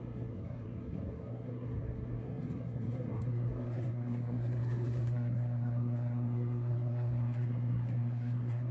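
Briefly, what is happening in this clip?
Limited express Midori, a 783 series electric train, heard from inside while it runs along the line.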